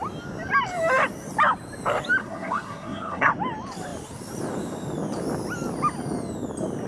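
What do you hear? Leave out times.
A dog barking and yelping in excitement.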